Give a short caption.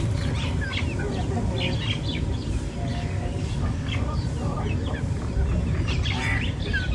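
Birds chirping in short, high calls scattered throughout, with chickens clucking now and then.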